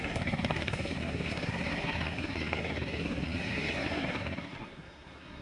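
HH-60 Pave Hawk (Black Hawk-family) military helicopter sitting on the ground with its rotors turning, giving a steady, rapid beat of blade slap over the turbine's hum. The sound drops away about four and a half seconds in.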